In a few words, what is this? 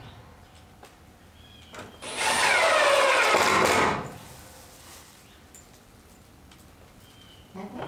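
power tool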